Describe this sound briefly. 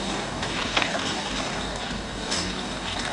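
Outdoor rural ambience.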